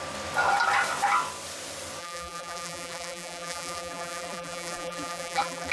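Shallots frying in oil in a sauté pan on a gas range, a steady hiss, with the metal pan clattering as it is handled on the burner: once about a second in and again near the end.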